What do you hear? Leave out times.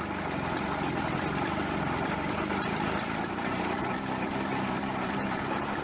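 Allen Scythe's Villiers 11C single-cylinder two-stroke engine starting from cold.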